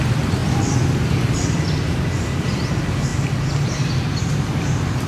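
Forest ambience: short, high bird chirps repeating irregularly, a couple of times a second, over a steady low hum.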